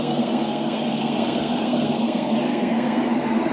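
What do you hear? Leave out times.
Passenger train running, heard from inside a moving coach: a steady drone with an even low throb and a noisy rush above it.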